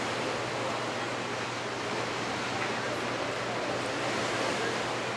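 Gentle ocean surf from small waves washing ashore, a steady, even hiss with no breaks.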